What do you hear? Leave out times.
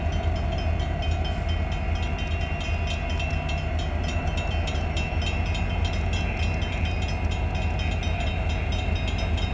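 Union Pacific diesel locomotives running as they move slowly with a lumber flatcar during switching: a steady deep engine rumble.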